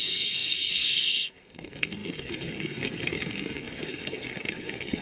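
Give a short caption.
Scuba diver breathing through a regulator underwater.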